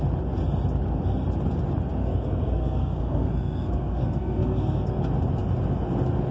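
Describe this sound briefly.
A truck's diesel engine runs steadily with tyre and road noise, heard from inside the cab while cruising on the highway.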